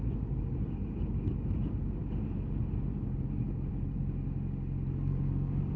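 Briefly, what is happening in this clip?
Motorcycle engine running steadily as the bike is ridden at an easy pace, heard from the bike itself along with road noise.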